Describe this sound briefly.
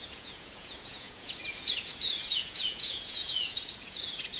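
Dawn chorus of several songbirds: dense, rapid high-pitched chirping and twittering that comes in waves with short lulls, over a faint steady hiss.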